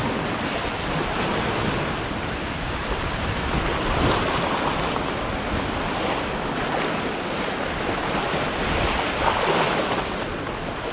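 Sea swell surging and breaking white over rocks, the wash rising and falling in surges, with wind buffeting the microphone.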